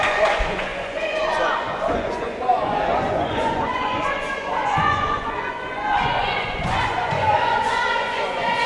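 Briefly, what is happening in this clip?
Background chatter of voices in a gymnasium, with a few bounces of a basketball on the hardwood court as a free throw is set up.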